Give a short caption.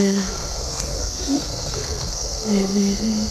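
Crickets chirring steadily in the night air.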